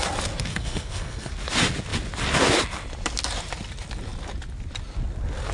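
Handling noise of a person working under a spruce: rustling and crackling of twigs and forest-floor litter in two swells, with a few sharp clicks, as a microphone and its tripod are set in place. A low rumble of wind on the microphone runs beneath.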